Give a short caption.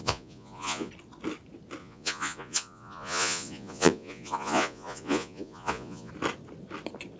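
Close-miked eating of a Loacker Ice Circle, a chocolate-coated wafer ice cream: many sharp, irregular crunches of the crisp chocolate and wafer as it is bitten and chewed.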